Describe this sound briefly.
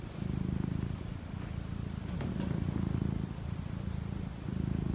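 Black-and-white domestic cat purring steadily as it dozes off.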